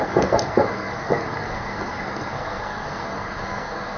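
A few faint small taps and ticks in the first second, from handling a soldering iron and a wired connector clamped in a bench vice, then quiet room tone.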